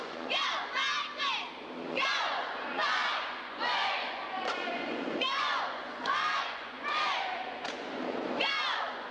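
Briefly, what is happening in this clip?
Cheerleaders shouting a rhythmic chanted cheer.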